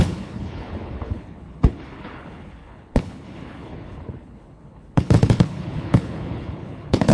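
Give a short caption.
Senatore Fireworks aerial shells bursting in the night sky.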